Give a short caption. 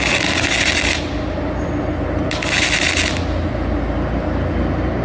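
Arc welding gun welding through the pre-drilled holes of ceramic wear tiles onto a steel plate: four bursts of crackling.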